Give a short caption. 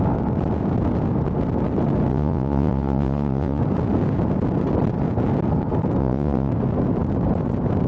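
Motorcycle riding at speed: heavy wind rushing over the microphone mixed with the Yamaha Y15ZR's 150 cc single-cylinder engine running steadily.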